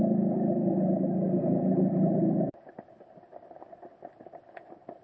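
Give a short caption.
Underwater sound picked up by a camera on the seabed.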